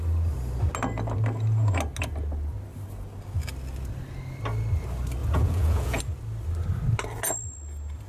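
Steel socket and wheel brace clicking and knocking against the driveshaft nut and hub of a Citroen ZX while the 35 mm nut is tightened, a couple of the knocks ringing briefly. A low rumble runs underneath.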